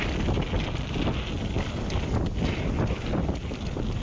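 Wind buffeting the microphone while a mountain bike rolls fast down a dirt trail, its tyres running over the dirt and the bike rattling with frequent small clicks and knocks.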